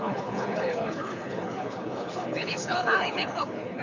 Zagreb, demonstrations against devastation of Varsavska - demanding resignation of mayor
one of the demonstration leaders demanding resignation of the mayor, reactions of citizens